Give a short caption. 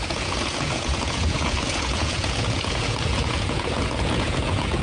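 Heavy rain falling steadily, a dense patter of drops on the ground and surfaces.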